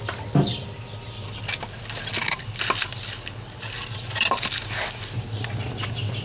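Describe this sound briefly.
Split firewood logs knocking together as they are pulled from a woodpile and gathered into the arms: a few sharp wooden clunks.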